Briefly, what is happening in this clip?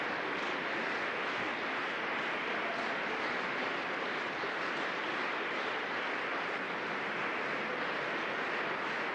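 Concert audience applauding, a steady dense clapping that holds at one level throughout.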